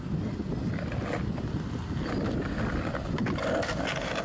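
Skateboard wheels rolling over asphalt: a steady low rumble.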